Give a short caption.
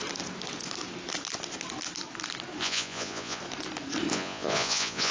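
Clear plastic packaging of yo-yo string crinkling as it is handled, in irregular bursts with short pauses.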